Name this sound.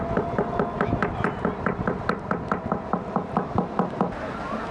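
boat knocking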